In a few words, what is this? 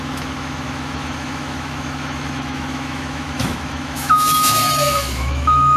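garbage truck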